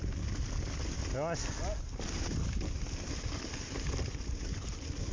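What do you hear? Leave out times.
Full-suspension electric mountain bike ridden fast down a dirt and leaf-strewn trail: wind rushing over the handlebar camera's microphone, tyres rumbling over the ground, and the bike knocking and rattling over bumps.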